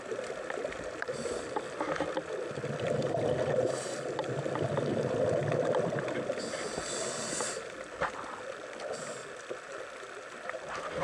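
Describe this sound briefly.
Underwater sound of a diver's scuba regulator breathing.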